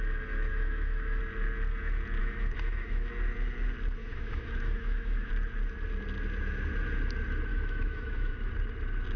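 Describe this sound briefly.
Heavy wind buffeting on the microphone of a moving road vehicle, over the vehicle's running engine and road noise, with the engine note drifting slowly in pitch.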